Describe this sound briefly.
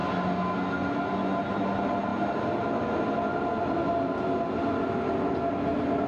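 Electric passenger train pulling out of the station: a traction-motor whine climbs steadily in pitch as it speeds up over the rumble of the wheels.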